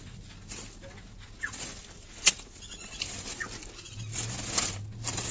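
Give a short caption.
Hand knife cutting and scraping a lemon-tree branch: a series of short, irregular rasping strokes.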